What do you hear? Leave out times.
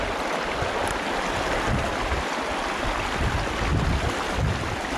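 Shallow mountain river running over rocks and gravel: a steady hiss of flowing water, with irregular low buffeting on the microphone.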